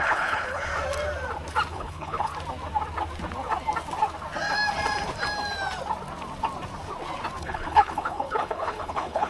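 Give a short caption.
A large flock of chickens clucking continuously.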